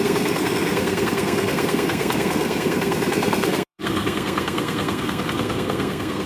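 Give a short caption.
Small fishing boat's engine running steadily underway, a fast, even chugging over a deep hum.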